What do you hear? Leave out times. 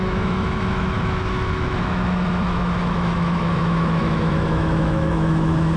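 Carbureted Yamaha YZF-R1's inline-four engine running under way at moderate revs, with a steady rushing noise underneath. The engine note sags slowly.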